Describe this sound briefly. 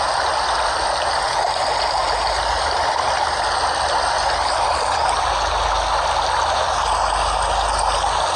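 Running water flowing steadily, an even rushing sound like a stream or small waterfall.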